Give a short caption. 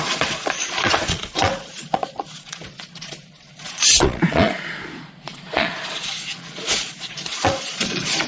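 Irregular metal clunks, knocks and scrapes as a replacement starter motor is worked up into position against the engine of a BMW 218d diesel and handled into place, with a faint steady low hum behind.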